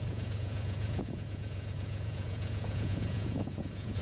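Suzuki multicab's F6A three-cylinder engine running, heard from inside the cab as a steady low drone that gets a little louder near the end.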